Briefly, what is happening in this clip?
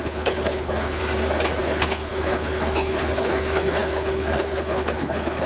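Diesel switcher locomotive No. 7318 running steadily as it rolls along the track, its engine drone heard from the open front platform, with the wheels clicking over rail joints throughout.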